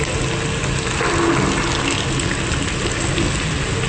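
Urad dal bondas deep-frying in hot oil in a kadai: a steady, faint sizzle with small crackles.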